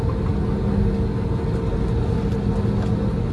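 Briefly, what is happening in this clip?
Inside the cabin of an Airbus A320-family airliner taxiing: the jet engines' steady hum at taxi power, a low rumble with several held tones and no rise in pitch or level.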